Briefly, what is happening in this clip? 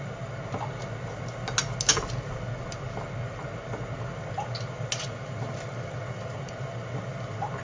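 A metal spoon and chopsticks clinking against a ceramic bowl as sliced turnip and greens are tossed with cod roe dressing.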